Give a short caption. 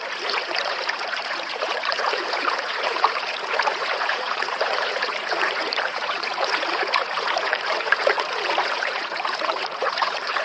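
Stream water rushing over rocks in a steady, even rush.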